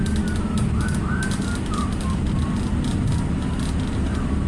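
An old Utrecht sneltram running along its track, heard from inside the car: a steady low rumble with light clicking. A few short wavering high tones come in the first two seconds.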